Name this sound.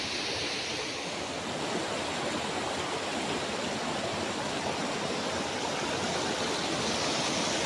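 river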